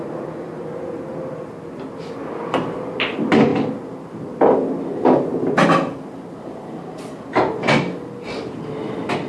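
Pool balls clacking: about ten hard, unevenly spaced knocks starting about two and a half seconds in, some coming in quick pairs.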